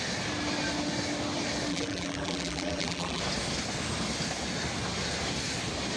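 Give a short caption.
An express passenger train hauled by a WAP7 electric locomotive passes at speed.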